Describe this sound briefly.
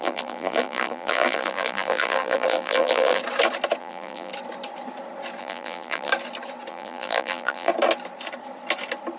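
Irregular clicks, knocks and clatter of a computer monitor and desk hardware being handled and fitted into place.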